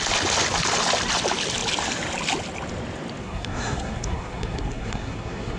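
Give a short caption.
A hooked fish thrashing in shallow water at the bank.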